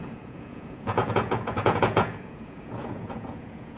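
Antminer S9 bitcoin miner jiggled by hand to check for loose heat sinks: a light clicking rattle as the hashboards shift, in a burst about a second in and again briefly near the end. These are the unit's normal noises, not the rattle of a loose heat sink.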